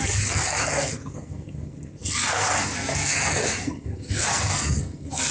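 Sea water washing and splashing at the shore in repeated surges, each rising and fading over a second or so.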